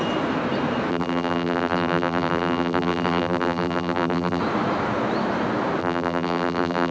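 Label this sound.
traffic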